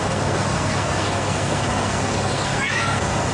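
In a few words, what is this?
animal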